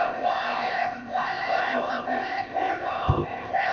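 Players shouting and calling to each other during play on an artificial-turf soccer pitch, with one short thump about three seconds in.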